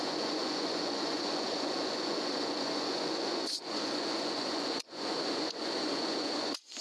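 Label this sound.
machine hum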